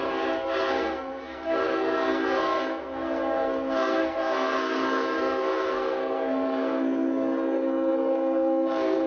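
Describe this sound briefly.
Leslie RS5TFX five-chime train air horn sounding a loud, steady chord.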